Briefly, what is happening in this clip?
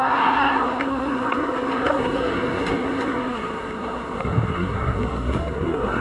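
ZDZ 180 petrol engine and propeller of a large radio-controlled Extra 260 aerobatic model running steadily in flight.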